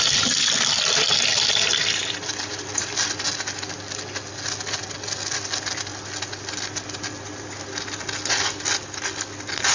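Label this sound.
water tap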